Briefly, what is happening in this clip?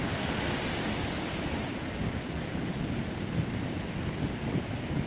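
Pacific surf breaking on a sandy beach.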